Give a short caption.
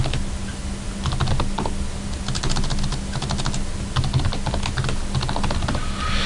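Computer keyboard typing: quiet, irregular keystroke clicks in short runs, with brief pauses between them.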